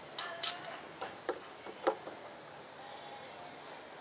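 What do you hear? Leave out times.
Irregular sharp metal clinks and knocks of steel bar clamps being fitted and tightened on a wooden board, and of a cordless drill's chuck being fitted onto a meat grinder's drive shaft.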